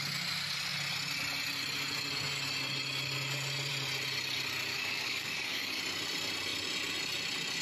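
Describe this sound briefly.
Model train running on the layout.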